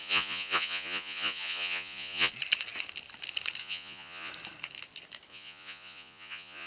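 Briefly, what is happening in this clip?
Footsteps crunching and scraping on loose scree.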